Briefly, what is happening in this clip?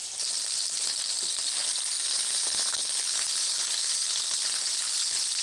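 Marinated beef roast searing in hot lard in a stainless steel pan.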